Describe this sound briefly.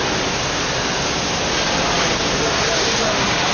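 Steady rushing hiss of compressed air and muddy water surging out of a borewell being flushed with a high-pressure air compressor.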